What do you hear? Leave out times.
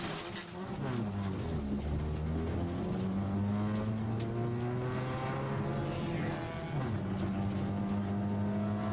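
Car engine heard from inside the cabin, revving and pulling up through the revs.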